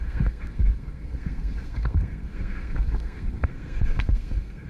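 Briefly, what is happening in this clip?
Skis sliding over snow with a hiss that swells and fades, wind rumbling on the camera microphone, and scattered sharp knocks.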